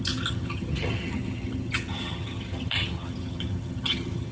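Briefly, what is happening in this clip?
Close-up mouth sounds of someone chewing a grilled cheese sandwich and fries, with scattered wet smacking clicks.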